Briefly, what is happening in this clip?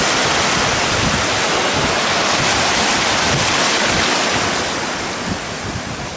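Small ocean waves washing up over a flat sandy beach.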